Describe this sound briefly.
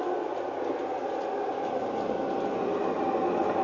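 LGB G-scale model train running past: a steady hum of the locomotive and its rolling tank wagons on the track.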